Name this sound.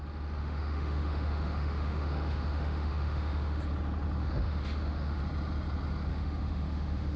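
vehicle engine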